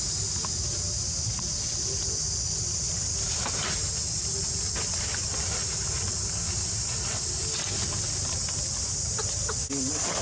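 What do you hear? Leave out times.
Steady, high-pitched drone of insects such as crickets.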